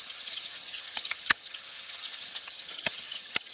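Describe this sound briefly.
Whole rainbow trout frying in a pan over a wood campfire: a steady high sizzle dotted with frequent sharp pops.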